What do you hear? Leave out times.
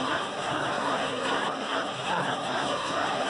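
Tractor engine running with a John Deere small square baler working behind it as it picks up and bales hay: a loud, steady mechanical din.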